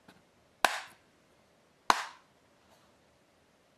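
Two sharp knocks about a second and a quarter apart, each with a short ringing tail, with a fainter click just before them.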